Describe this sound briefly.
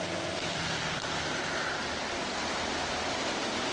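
A pack of racing karts' engines running hard as they race past, the sound swelling and fading several times as groups of karts come by.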